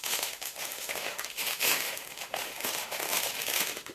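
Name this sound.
plastic bag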